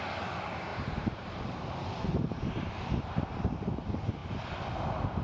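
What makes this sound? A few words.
jet engine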